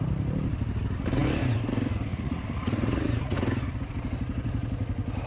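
Dirt bike engine running at low revs while the bike crawls over rocks, with a few knocks and clatter; in the second half it settles into an even, steady beat.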